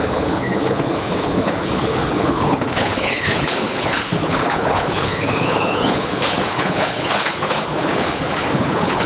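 Ghost-train car rattling along its steel track, with a few short wheel squeals near the middle and several sharp knocks.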